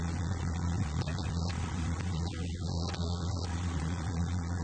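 Steady drone of a light aircraft's engine in cruising flight, heard from inside the cockpit.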